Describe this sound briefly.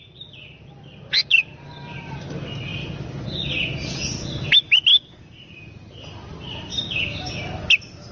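Sooty-headed bulbul (kutilang) calling.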